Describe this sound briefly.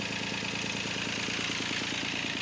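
Massey Ferguson 135's three-cylinder diesel engine idling just after a cold start in hard frost without preheating.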